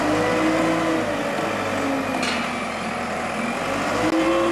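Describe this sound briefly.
Dieci telehandler's diesel engine revving up and down over and over as the machine works, with a couple of sharp knocks.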